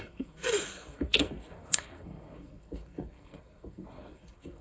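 Light metallic clicks and taps of needle-nose pliers working at a boat galley's gas stove burner, with two sharper clicks in the middle. The burner's thermocouple has dropped and is being pulled back up.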